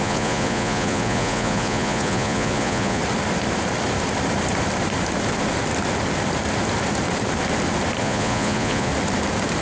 Montagnole, France - Storm
Recording of a small storm, with recorder placed in the very small hole of the entrance. We heard some deaf sounds, perhaps four or five, and thought : wow, it's seriously collapsing now somewhere in the underground mine. But, it was only thunder sounds reverberating in the tunnels. Just after the recording, a dam broke and an entiere river collapsed into the underground mine. It was terrific ! That's why on the spelunking map we had, there's a lake mentioned. No mystery, it's arriving each storm.